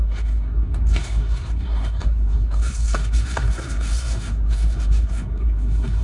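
Paper tags and envelopes being handled and rubbed together: irregular rustling and scraping with a few light clicks.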